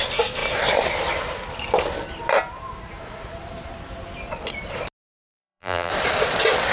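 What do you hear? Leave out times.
A steel spoon clinking and scraping against a steel bowl as puffed rice coated in jaggery syrup is stirred. After a short gap comes a steady rustling hiss of puffed rice pouring from a plastic bag into the bowl.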